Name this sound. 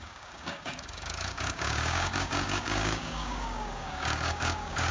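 engine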